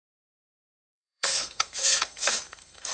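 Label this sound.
electric motor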